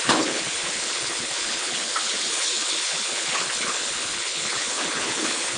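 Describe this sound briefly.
Egg and sliced pork sizzling in hot oil in a wok, stirred and scraped with a wooden spatula.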